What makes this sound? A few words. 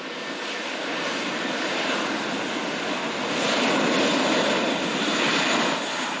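jet engine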